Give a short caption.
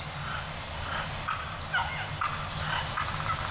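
Turkey calling.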